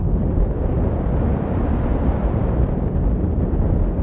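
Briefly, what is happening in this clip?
Wind rushing over the microphone of a camera mounted on a hang glider's wing in flight.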